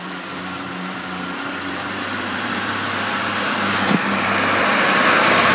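A Northern Class 144 Pacer two-car diesel multiple unit rolls past close by, its diesel engines humming under the rumble of wheels on rail. The sound grows steadily louder as the train comes alongside.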